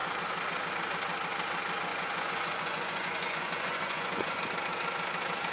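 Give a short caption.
Kubota 44 hp tractor's diesel engine idling steadily while the harrow is hitched.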